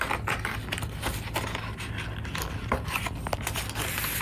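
Plastic packaging of an origami paper pack crinkling and rustling as hands open it, in irregular small crackles and clicks.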